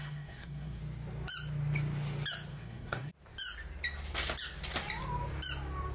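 A series of short, high-pitched squeaky chirps, several in a row about a second apart, each falling steeply in pitch, over a steady low hum.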